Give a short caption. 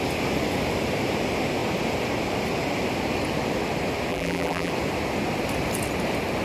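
Steady rush of ocean surf mixed with wind noise on the microphone.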